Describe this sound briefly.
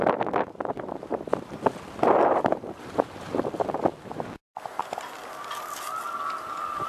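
Steady wind noise on the microphone aboard a small sailboat under sail.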